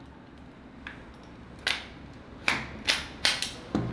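Sharp clicks and knocks of an airsoft rifle's stock end cap being fitted back onto the battery tube and locked, its spring pin pressed in: about five clicks in the second half after a quiet start.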